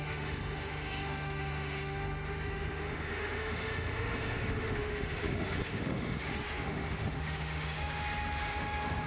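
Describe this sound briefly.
Tiger I tank driving on its tracks, its Maybach V12 petrol engine running with a steady low drone and a wavering high whine over it.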